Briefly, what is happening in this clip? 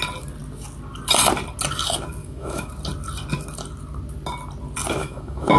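A person chewing crunchy puffed snacks close to the microphone: irregular crisp crunches and bites, a few much louder snaps among them, over a faint steady low hum.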